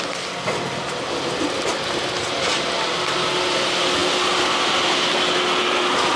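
The TRAIN SUITE Shiki-shima (E001 series) cruise train running past at close range, a steady rolling rumble with scattered clicks from the wheels and a steady hum, growing louder toward the middle.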